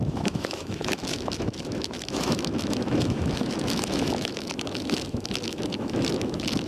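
Wind buffeting the camera microphone in gusts, a loud, uneven rumble.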